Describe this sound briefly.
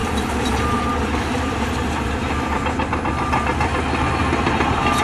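Heavy diesel earthmoving machinery, a bulldozer and dump trucks, running steadily under load.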